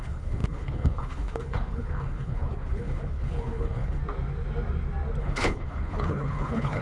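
Handling noise from a camera being moved and rubbed: a heavy low rumble with scattered clicks and one sharp knock about five and a half seconds in. Under it is muffled crowd chatter.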